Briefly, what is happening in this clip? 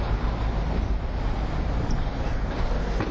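Steady city-street noise of traffic, with a low rumble of wind on the microphone.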